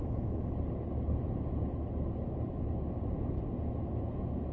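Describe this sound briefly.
Steady road and engine noise heard inside a car's cabin while it drives at highway speed, mostly a low rumble.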